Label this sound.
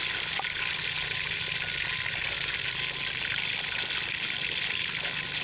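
frying fish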